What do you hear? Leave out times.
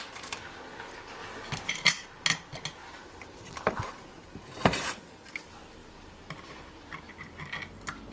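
Irregular clicks, clinks and knocks of 3D-printed plastic parts and metal pieces being handled, fitted together and set down on a workbench while a hand generator is assembled.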